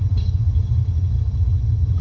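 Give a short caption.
Light clicks as the berth's wall light and fittings are handled.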